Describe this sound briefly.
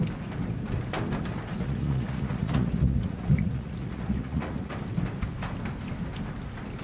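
Thunderstorm.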